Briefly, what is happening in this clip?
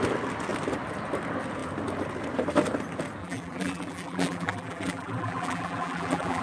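Cars passing on the street, a steady rush that swells and fades.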